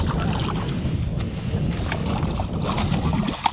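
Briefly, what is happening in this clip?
Wind rumbling on the microphone on an open boat.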